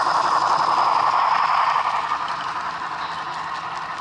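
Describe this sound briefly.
Model trains running on the track.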